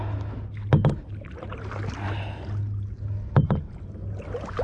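Water lapping and sloshing against a plastic fishing kayak's hull as it rocks on the sea, with several sharp knocks, a pair just after one second and another pair near three and a half seconds in, over a steady low hum.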